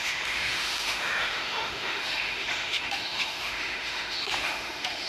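Badminton racket strings hitting a shuttlecock: a few sharp, short pops about a second apart in the second half, over a faint outdoor background hum.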